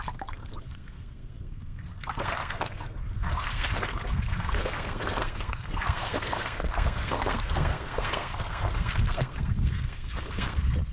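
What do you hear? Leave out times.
Water splashing and sloshing irregularly, over a steady low rumble.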